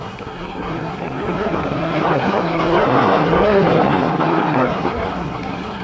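Rocket engines at launch: a rushing noise that swells to its loudest about three seconds in, then fades.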